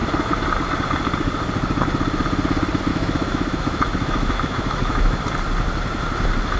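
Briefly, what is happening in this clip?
Small pit bike engine running on a trail ride.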